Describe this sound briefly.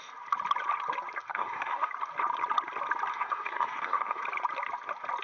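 Scuba diver breathing through a regulator underwater.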